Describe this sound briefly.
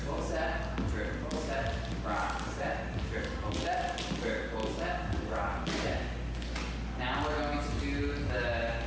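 A person talking, over the taps and light thuds of two dancers' shoes stepping on a wooden floor as they work through swing steps. A steady low hum runs underneath.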